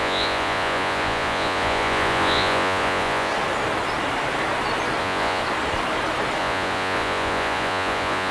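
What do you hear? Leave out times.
River water pouring over a low weir and running through shallow rapids, a steady rush of falling water. A bird gives four short high chirps.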